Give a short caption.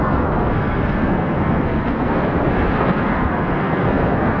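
Whitewater river rapids rushing steadily, a dense unbroken noise.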